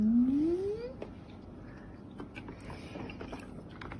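A single voice-like call, held low and then gliding steadily upward in pitch, ending about a second in; after it, faint wet squishing and small clicks as hands work slime in a plastic tub.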